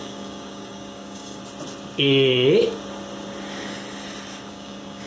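Steady electrical hum, broken once about two seconds in by a person's short wordless voice sound rising in pitch.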